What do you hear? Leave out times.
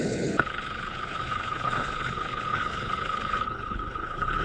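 A 4x4 off-road vehicle crawling slowly over the ground.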